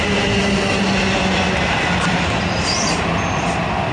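NJ Transit bilevel commuter train rolling away along the platform: a steady rumble of wheels on rail with a low hum that fades about halfway through, the whole sound slowly getting quieter.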